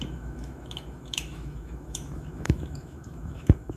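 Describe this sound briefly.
Cats crunching dry kibble: irregular crunches and clicks.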